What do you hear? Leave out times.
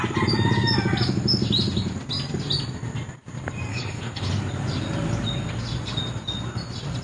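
Outdoor bird calls.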